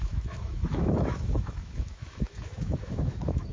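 A Great Dane breathing and snuffling close to the microphone as it plays, with irregular knocks and rustling, and a louder noisy burst about half a second in.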